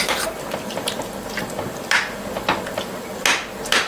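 Spoon stirring chicken liver in sour cream sauce in a stainless steel saucepan, knocking and clinking against the pan: a few sharp knocks, the loudest a little after two seconds and two more near the end.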